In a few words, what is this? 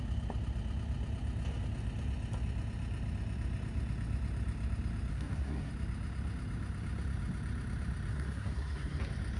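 engine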